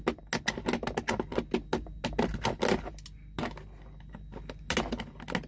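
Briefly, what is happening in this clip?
Utility knife blade shaving and scraping the edge of a hole in a plastic dashboard panel, enlarging it for a USB charger socket: irregular scraping strokes and clicks in short clusters.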